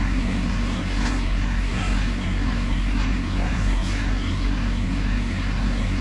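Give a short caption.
Sailing yacht's engine running steadily, a low even hum, with a few faint clicks on top.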